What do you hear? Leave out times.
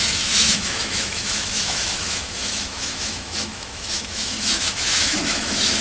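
A rag rubbing grease off the metal taper of a milling machine's fine-feed handle: a run of irregular hissing wipe strokes.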